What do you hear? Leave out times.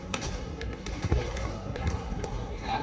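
Badminton rackets striking shuttlecocks in a large gym hall.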